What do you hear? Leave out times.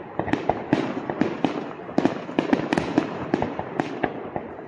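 Aerial fireworks display: shells bursting one after another.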